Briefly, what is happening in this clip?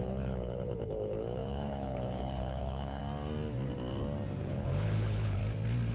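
Small youth micro ATV engines revving hard and easing off as quads ride past one after another, the pitch rising and falling again and again.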